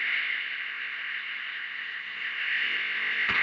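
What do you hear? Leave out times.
1987 Arctic Cat Cougar snowmobile's two-stroke engine revving up and down several times at low speed.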